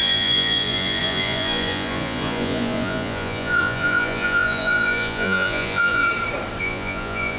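JR West 221 series electric train pulling in along the platform and slowing almost to a stop, its brakes squealing in several high, steady tones over the running noise.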